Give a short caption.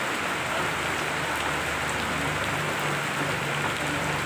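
Steady rain falling on the leaves of broadleaf trees: an even hiss with scattered single drops ticking.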